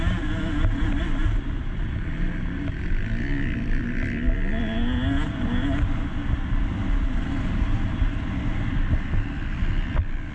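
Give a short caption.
Motocross bike engine recorded onboard during a race, revving up and down as the throttle is opened and closed.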